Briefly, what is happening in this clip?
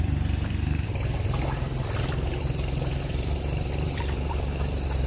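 Steady low outdoor rumble.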